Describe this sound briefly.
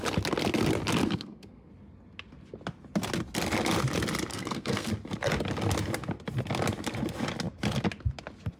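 Plastic food packets and bags crinkling and rustling in irregular bursts as they are handled and shifted about on a pantry shelf.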